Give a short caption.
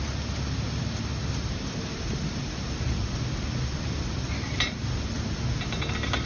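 Corn kernels pouring from a semi trailer's hopper gate onto a grain dump pit grate: a steady hiss over a low steady hum.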